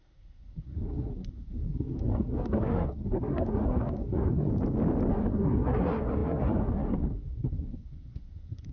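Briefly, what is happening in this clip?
Wind buffeting the microphone in uneven gusts.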